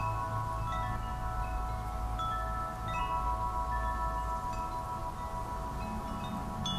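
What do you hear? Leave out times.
Wind chimes ringing continuously, many struck tones overlapping and ringing on, over a steady low rush of wind.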